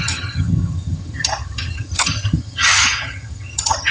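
A few separate, sharp computer keyboard and mouse clicks as lines of code are selected and deleted, with a short soft hiss about three seconds in.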